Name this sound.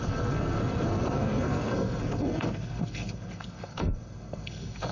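car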